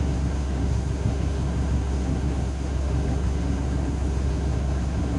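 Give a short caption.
Samsung WW10H9600EW front-loading washing machine in its high-speed spin, giving a steady motor hum and drum whir with faint whining tones running through it.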